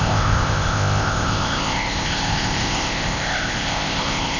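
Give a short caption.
Handheld heat gun blowing steadily with a constant hum, heat-shrinking window tint film onto the car's glass.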